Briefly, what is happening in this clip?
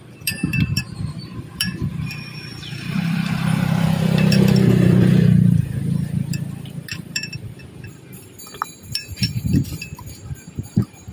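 Glasses and utensils clinking in short, scattered taps while drinks are made.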